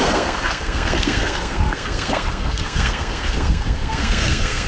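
Baltic Sea waves washing onto a sandy beach, with wind rumbling on the microphone.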